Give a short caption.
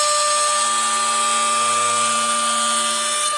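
Hitachi M12 router motor on a Zenbot 4896 CNC router, spinning at speed with a steady high whine while its bit cuts a circle through fibreboard.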